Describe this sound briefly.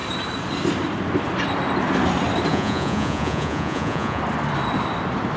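Freight cars of a long mixed freight train rolling past, their steel wheels clattering steadily over the rails, with a faint high wheel squeal coming and going.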